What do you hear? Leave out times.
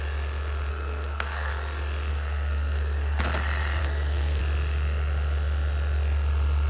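Wahl KM2 electric pet clippers with a size 40 surgical blade running with a steady low hum while shaving a long-haired Persian cat's belly fur.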